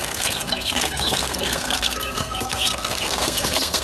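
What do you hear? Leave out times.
A brood of newly hatched Pekin and black ducklings peeping, many short high rising peeps overlapping one another, with scattered rustles and clicks as a hand moves among them in the straw.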